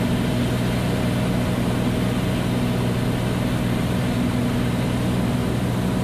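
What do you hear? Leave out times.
Beechcraft A36 Bonanza's six-cylinder piston engine and propeller droning steadily in level cruise-descent power, heard from inside the cockpit.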